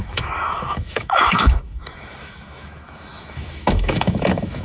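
Rustling, scraping and sharp knocks as a person and a dog climb into a pickup truck's cab, with a heavy thump about one and a half seconds in and another bout of rustling and clicks near the end.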